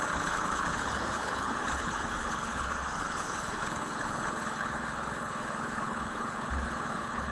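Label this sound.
kart engine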